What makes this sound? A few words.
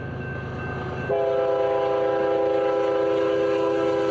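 freight train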